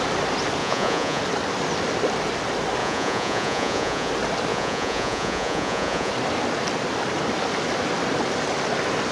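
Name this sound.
river rapids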